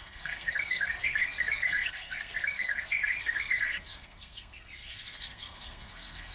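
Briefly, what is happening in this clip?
Oriental white-eyes and sparrows chirping and twittering, the twittering coming in bouts with many short sharp calls between.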